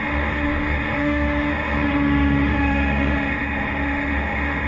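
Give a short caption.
Sport motorcycle's inline-four engine running at a steady cruising speed, picked up by a camera on the bike with wind rushing past.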